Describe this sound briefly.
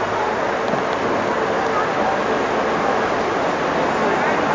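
Steady rushing outdoor ambience at a roadside inline speed-skating race, with indistinct voices mixed into the noise.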